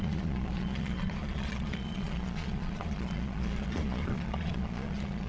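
Steady low hum of a car idling, heard from inside the cabin, with a few light clicks and taps as things are handled by the console.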